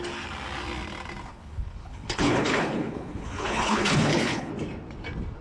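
Steel hand truck rolling over asphalt, then loud metallic rattling and clanking as it is loaded into a steel mesh utility trailer, with two louder clattering stretches about two and three and a half seconds in.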